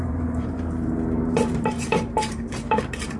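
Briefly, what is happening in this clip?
Wooden pestle pounding green papaya salad in a clay mortar.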